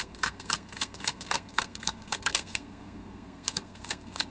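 Tarot deck being shuffled by hand: a quick run of crisp card snaps, several a second, that stops briefly a little past the middle and then starts again.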